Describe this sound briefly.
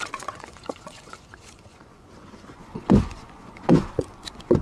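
Hatchet chopping wood.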